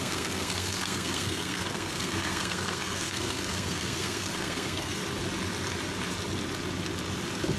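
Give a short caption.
Sweet potato leaves sizzling in hot oil in a wok as they are stir-fried with a wooden spatula: a steady loud hiss over a constant low hum, with a few light knocks of the spatula.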